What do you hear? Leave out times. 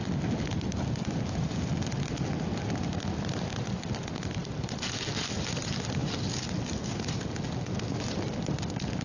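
A small, newly lit fire of dry grass tinder and twigs crackling as it catches.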